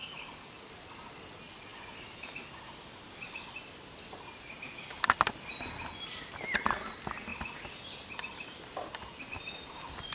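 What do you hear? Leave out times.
Forest ambience with many small birds chirping in short repeated high notes and a few brief falling calls, with scattered sharp clicks and rustles.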